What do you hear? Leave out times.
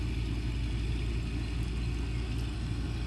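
A motor vehicle engine running steadily with a low, even drone and no change in revs.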